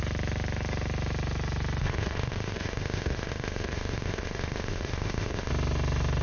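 WWII helicopter's piston engine and rotor running steadily: a low, even drone that grows slightly louder in the second half.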